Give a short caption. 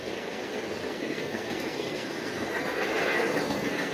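Freight train cars rolling past close by: a steady rumble of steel wheels on the rails with clicking over the rail joints. It swells and eases a little as the cars go by.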